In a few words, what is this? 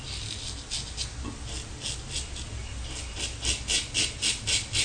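safety razor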